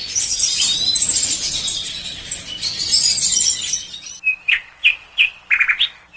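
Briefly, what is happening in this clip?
European goldfinches (the large 'jilguero mayor' race) twittering and chirping together in an aviary cage.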